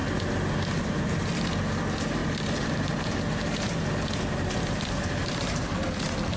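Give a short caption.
Cabin noise inside a moving bus: a steady engine drone and road rumble, with scattered small rattles and clicks.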